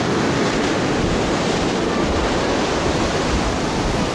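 Ocean surf breaking and washing up a sandy beach, a steady rush of noise, with wind buffeting the microphone.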